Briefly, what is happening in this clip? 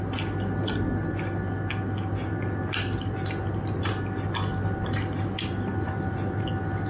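Close-miked wet mouth sounds of someone eating.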